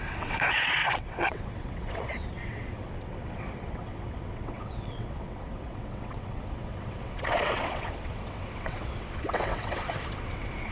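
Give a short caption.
Water sloshing and splashing in short irregular bursts, mixed with knocks and rubbing from handling a rod and reel, over a steady low outdoor background.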